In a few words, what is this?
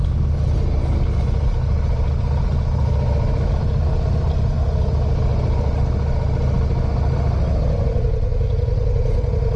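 motorcycle engine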